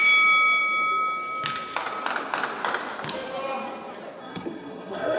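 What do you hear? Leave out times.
Basketball game sounds in a large hall: a ball bouncing on the hardwood court and players' sneakers, with voices throughout.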